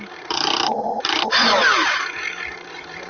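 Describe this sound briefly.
A machine motor running in short bursts that start and stop abruptly.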